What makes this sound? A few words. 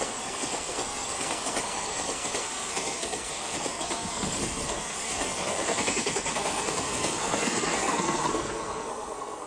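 passing train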